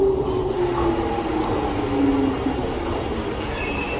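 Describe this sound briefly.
Izuhakone Railway 3000-series electric train braking into a station.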